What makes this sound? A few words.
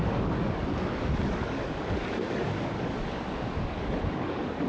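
waves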